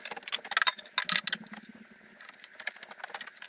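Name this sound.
fuel tank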